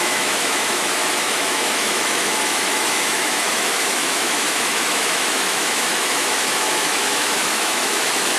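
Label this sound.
car wash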